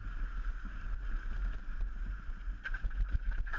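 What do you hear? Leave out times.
Downhill mountain bike rattling and rumbling down a rocky trail, heard through a GoPro camera: tyres over loose stones, clattering chain and frame, and wind buffeting the microphone. There is a steady stream of small knocks.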